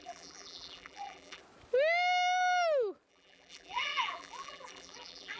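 A child's long, high-pitched shout, held for about a second from roughly two seconds in, then a couple of shorter calls, amid children playing.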